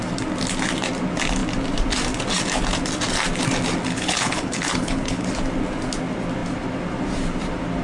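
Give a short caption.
Foil wrapper of a Panini Prizm Draft Picks football card pack being torn open and crinkled by hand. Irregular crackles and rustles.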